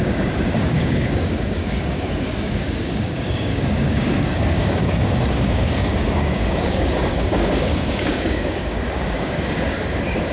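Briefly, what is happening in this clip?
Freight train of boxcars and tank cars passing very fast and close. A steady, heavy rumble of wheels on rail with continual clattering over the rail joints.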